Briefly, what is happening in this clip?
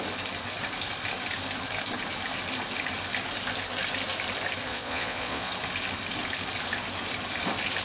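Bone-in beef short-rib pieces deep-frying in hot oil: a steady, dense sizzle, with the pieces stirred and turned with chopsticks.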